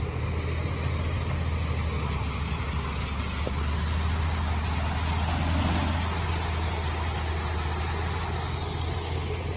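KS-9300 combine harvester running steadily while harvesting rice, a loud low engine drone that swells a little about six seconds in as the machine comes close.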